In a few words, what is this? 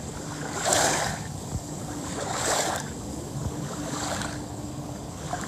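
waves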